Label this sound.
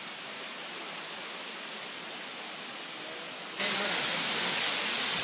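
waterfall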